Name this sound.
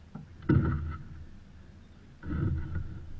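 boat hull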